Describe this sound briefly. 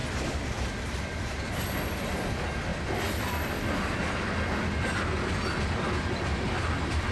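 Freight train of covered hopper cars rolling steadily past: a continuous loud rumble of steel wheels on rail with clacking over the rail joints, and a few short high-pitched wheel squeals now and then.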